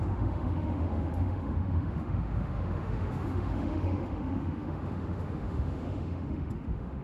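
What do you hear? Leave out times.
Road traffic on a city street, cars passing with swells of engine and tyre noise.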